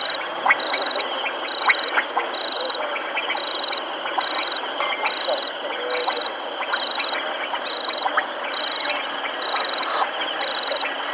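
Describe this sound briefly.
Chorus of frogs and insects from a wetland.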